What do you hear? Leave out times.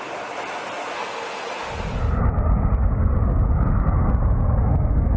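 A steady hiss of rushing air.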